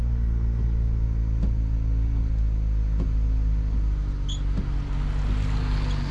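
Steady low hum of a car's engine and road noise heard from inside the cabin while driving slowly. About four and a half seconds in, a passing pickup truck adds a hiss of tyres and engine that swells and fades away near the end.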